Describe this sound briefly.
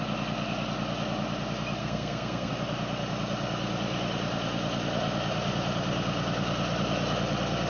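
Diesel shunting locomotive's engine running steadily as it comes close.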